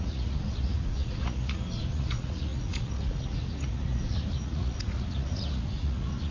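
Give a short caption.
Outdoor ambience: small birds chirping over a steady low rumble.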